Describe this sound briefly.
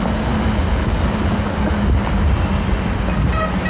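Steady low rumble of a bicycle rolling over paving tiles, with wind on the microphone.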